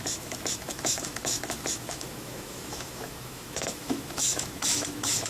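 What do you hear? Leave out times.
Quick, light scratches and ticks on a hard surface, in two runs of rapid strokes with a short pause between them.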